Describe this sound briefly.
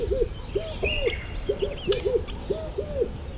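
Bird ambience: low hooting calls, short rising-and-falling notes in quick groups of two or three repeating without a break, with scattered higher chirps of small birds above them.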